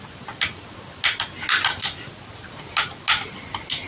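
Keys being pressed one at a time while a search term is entered: about ten faint, sharp clicks at an uneven, slow pace.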